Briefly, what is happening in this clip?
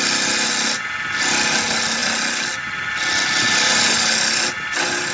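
Wood lathe starting up and spinning a large wood blank while a turning gouge cuts into it: a steady motor hum under a loud cutting noise, broken by many short gaps.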